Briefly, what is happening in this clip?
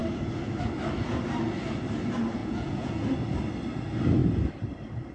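Container wagons of an intermodal freight train rolling past on the track: a steady rumble and clatter of steel wheels on the rails.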